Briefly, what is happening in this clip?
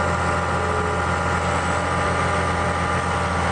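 John Deere 6615 tractor's six-cylinder diesel engine running steadily while the front loader is raised and lowered.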